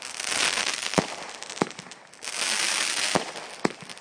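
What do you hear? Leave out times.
Fireworks finale with effects firing one after another.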